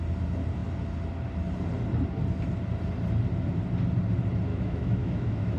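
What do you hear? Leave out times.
Seibu Shinjuku Line electric commuter train running, heard from inside at the front of the car: a steady low rumble of wheels on the rails with occasional clacks from the track.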